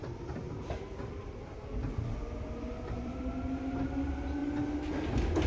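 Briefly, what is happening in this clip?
Seibu 2000 series electric train accelerating: its motor and gear whine rises steadily in pitch over a low running rumble, with a few sharp clicks from the wheels over rail joints.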